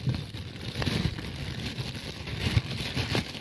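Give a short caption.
Thin clear plastic bag crinkling and rustling as it is handled, opened and a coiled power cord is pulled out of it.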